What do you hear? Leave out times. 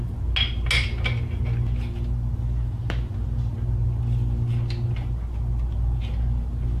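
Scattered light metallic clicks and clinks of a bolt and hand tools being handled while a timing chain tensioner guide is fitted.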